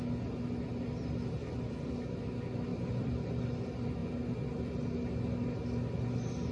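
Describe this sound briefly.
Steady low hum of kitchen room tone.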